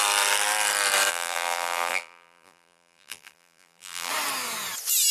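POPOMAN TECCPO 18 V cordless planer taking a deep 1.5 mm pass along a wooden beam, its motor pitch falling under the load. It stops abruptly about two seconds in. After a near-silent pause with a couple of faint clicks, the motor starts again about four seconds in and runs.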